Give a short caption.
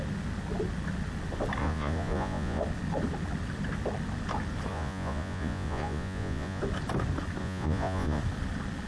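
Small waves lapping and slapping against a fishing boat's hull, a steady low wash with scattered light irregular knocks and ticks.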